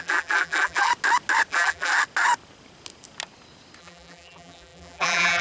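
Wild chicken (red junglefowl) giving a rapid string of clucks, about seven a second, which stops abruptly a little under halfway through. A short loud noise starts near the end.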